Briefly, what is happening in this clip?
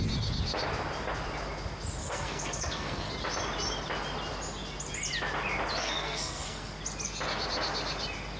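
Distant small-calibre rifle shots from a shooting range.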